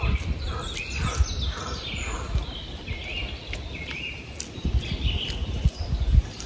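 Forest songbirds chirping and calling over and over in short gliding notes, over a low rumble, with a few dull thumps in the second half.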